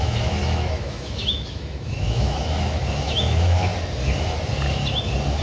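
Outdoor background noise: a low rumble with three short, high chirps spread through it.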